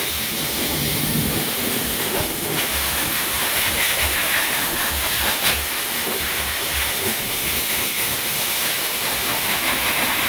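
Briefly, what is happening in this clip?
Dog-grooming blow dryer switched on and blowing a steady, noisy rush of air through its hose onto a wet dog's coat to dry it after the bath.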